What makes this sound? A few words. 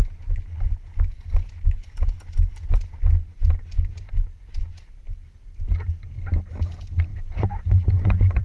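footsteps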